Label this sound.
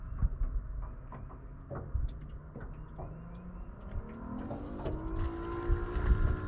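trolling motor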